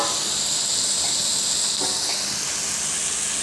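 Steady frying hiss from an iron kadai of noodles, onion and capsicum with freshly added paneer cubes. A brief loud ringing knock sounds right at the start.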